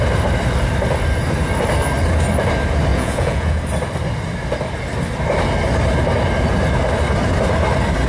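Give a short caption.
Container freight train's wagons rolling past, a steady continuous noise of steel wheels running on the rails.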